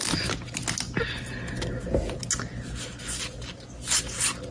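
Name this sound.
card pack wrapper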